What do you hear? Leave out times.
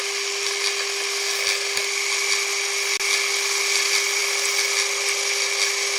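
Small benchtop metal lathe running with a steady whine while a hand-held tool grinds into a glass test tube spinning in its chuck, a continuous gritty scraping.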